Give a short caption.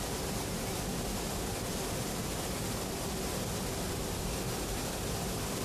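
Steady, loud rushing noise of forge-shop machinery with a constant hum, unchanging while the forging press squeezes the hot steel sample flat.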